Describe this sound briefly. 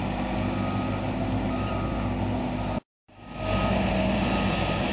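Excavators at work, their engines running with a steady hum while a backup alarm beeps repeatedly over an even outdoor hiss.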